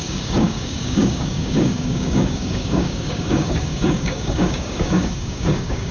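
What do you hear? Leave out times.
BR Standard Class 5 4-6-0 steam locomotive 73156 pulling away from a station: its exhaust chuffs come quicker and quicker as it gathers speed.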